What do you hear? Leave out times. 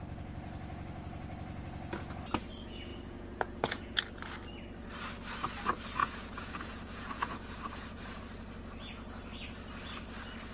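Hands scrubbing and rinsing a metal bowl with water on a concrete slab: irregular scraping and rubbing, with light knocks of the bowl now and then.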